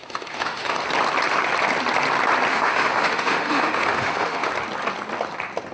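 Audience applauding: dense clapping that swells over the first second and tapers off near the end.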